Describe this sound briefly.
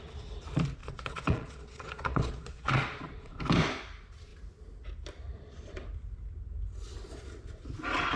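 Small plastic and metal parts being handled and fitted onto a black plastic battery bracket on a desk: a string of sharp clicks and knocks.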